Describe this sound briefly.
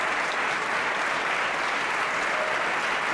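Concert audience and orchestra applauding: steady, dense clapping with no break.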